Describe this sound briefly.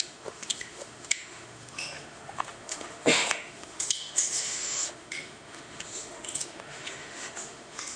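Metal spoons clinking and scraping against small ceramic bowls during eating, in scattered light clicks.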